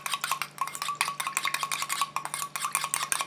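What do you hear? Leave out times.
Small wire whisk stirring a liquid in a stainless steel bowl: faint, rapid light clicking of the wires against the metal.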